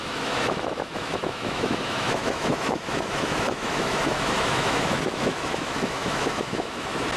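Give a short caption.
Sleeper coach on the move, heard from the driver's cabin: a steady mix of road, engine and wind noise on the microphone, broken all the way through by short knocks and rattles.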